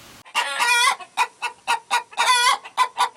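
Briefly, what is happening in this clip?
Chicken clucking.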